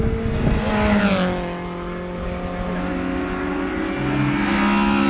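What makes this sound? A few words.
race car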